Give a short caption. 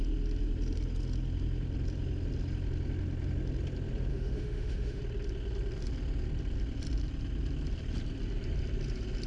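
Car engine and road noise while driving slowly in a queue.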